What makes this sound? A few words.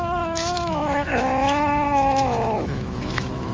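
cat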